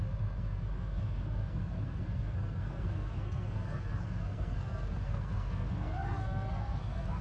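Medium-duty parade-float truck engine running at low speed as it rolls close by, a steady low rumble, with crowd voices and chatter over it.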